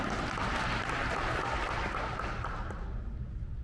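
Audience applauding, the clapping thinning out and dying away about three seconds in.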